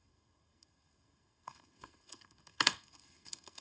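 Plastic Blu-ray keep case being handled and snapped open. After a quiet start come light clicks and rustling, then one sharp plastic snap about three seconds in, with a few smaller clicks after it.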